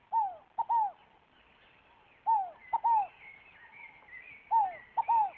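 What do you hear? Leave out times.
Rolinha fogo-apagou, a small Columbina ground dove, cooing.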